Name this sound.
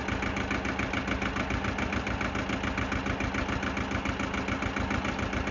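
tractor engine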